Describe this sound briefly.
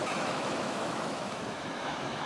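A tram running on its rails.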